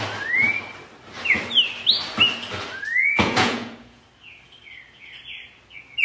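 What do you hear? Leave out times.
Green-winged saltator (trinca-ferro) singing loud phrases of short, rising whistled notes.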